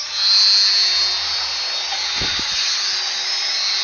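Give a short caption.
Handheld electric blower running steadily with a high whine.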